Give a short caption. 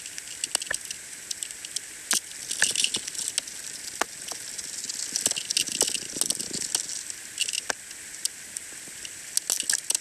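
Underwater camera audio.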